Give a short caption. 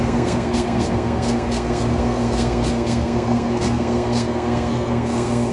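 Steady low room hum, like an air conditioner or fan running, with scattered faint brief ticks and rustles.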